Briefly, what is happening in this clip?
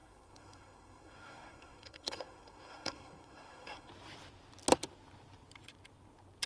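Scattered small clicks and taps of a wooden-framed bushcraft bow saw being assembled, the steel blade knocking against the wooden frame sticks as it is fitted.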